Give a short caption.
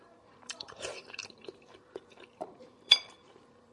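Close-miked chewing of sea snail meat: wet mouth sounds and many small clicks.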